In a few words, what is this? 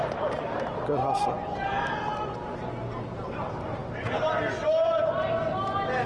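voices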